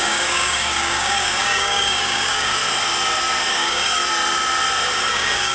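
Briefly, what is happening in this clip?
E-flite SR120 micro electric RC helicopter in flight: its small electric motors whine steadily and the rotor whirs.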